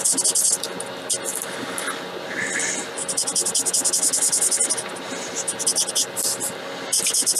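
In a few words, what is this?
marker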